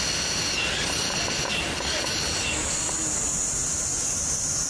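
A steady, high-pitched chorus of insects calling in the forest. About three seconds in it changes to a single higher, unbroken drone, with a few faint ticks before that.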